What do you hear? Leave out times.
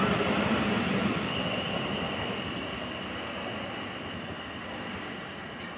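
South Western Railway Class 444 Siemens Desiro electric multiple unit departing and accelerating away: wheel-on-rail running noise with a traction whine, fading steadily as the train recedes.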